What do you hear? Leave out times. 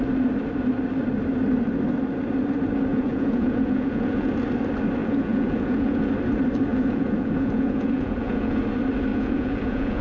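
Electric unicycle riding steadily on asphalt: a constant hum from its hub motor, with rolling tyre noise and wind rumbling on the microphone.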